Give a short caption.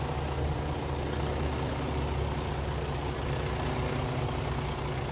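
Detroit DD15 inline-six diesel engine of a Freightliner Cascadia semi-truck idling steadily with the hood open.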